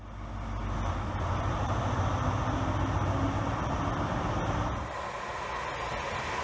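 A High Speed Train's Class 43 diesel power car running at a platform with a deep steady engine hum, fading in at the start. About five seconds in it cuts to a Class 323 electric multiple unit running through a station with a lighter rushing rumble.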